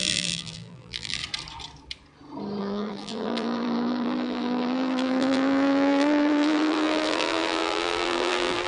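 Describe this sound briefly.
Corvette C6 Z06's 7.0-litre V8 under hard throttle, heard from inside the car.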